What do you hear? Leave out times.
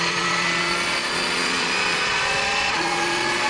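Porsche 991 GT3 Cup car's flat-six racing engine heard from inside the cockpit, its note climbing and falling in long sweeps as the driver works through the gears.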